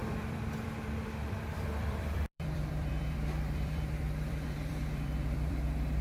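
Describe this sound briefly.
Hyundai R320LC-9 excavator's Cummins QSC diesel engine running steadily while the boom and bucket move.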